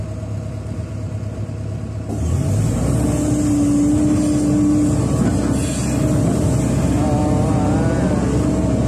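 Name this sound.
excavator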